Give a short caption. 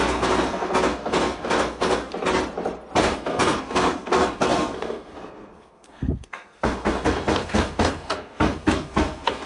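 Automatic gunfire at close range.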